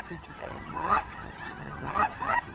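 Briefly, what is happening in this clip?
Geese honking: a dense, continuous chorus of many short overlapping calls.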